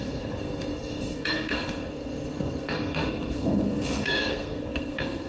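A plastic poster-paint bottle and its cap knocking against a stainless steel plate as thick paint is tapped out: about half a dozen light clinks, each with a brief metallic ring, starting about a second in.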